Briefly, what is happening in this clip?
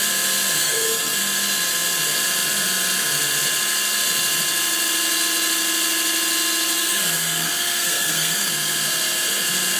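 CNC-converted Grizzly G0704 milling machine cutting a Delrin plate: the belt-driven spindle runs steadily at about 4,500 RPM while a 1/16-inch end mill traces the click-wheel tooth profile at 12 inches per minute.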